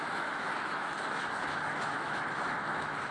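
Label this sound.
applause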